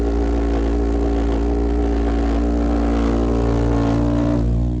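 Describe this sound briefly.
450 lb thrust 'Super Dragon' pulsejet engine running at full power: a loud, steady, deep pulsing drone.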